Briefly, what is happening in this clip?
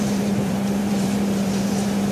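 A steady low hum over a constant rushing noise, with a few faint knocks.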